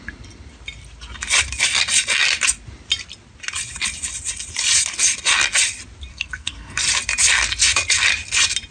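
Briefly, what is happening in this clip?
A metal gearbox casting clinking and knocking against a glass bowl as it is turned and scrubbed in paraffin, with a faint ringing.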